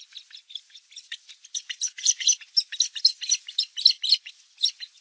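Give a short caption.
Raptor nestlings chirping in rapid series of short, high-pitched notes, coming in bursts with brief pauses.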